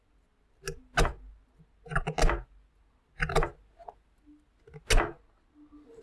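A handful of sharp clicks and taps at irregular intervals, some in quick pairs, from a thin NiTi orthodontic archwire and a steel artery forceps being handled while the wire is bent by hand.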